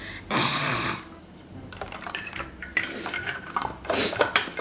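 Metal fork clinking and scraping on a plate while food is eaten, with many small sharp clicks in the second half. A short rustle comes about half a second in.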